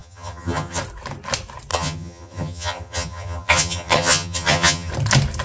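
Old disused electrical conduit being pulled and worked loose from a plastered wall and ceiling beam: irregular clicks and cracks from the tubing and its fixings, louder and more frequent in the last couple of seconds.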